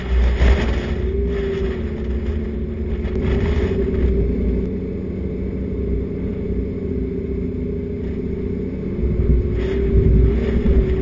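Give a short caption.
A four-wheel drive's engine drones steadily as it drives over a soft sand track, over a constant low rumble. There are several louder bursts of rumble and rattle as the vehicle jolts along.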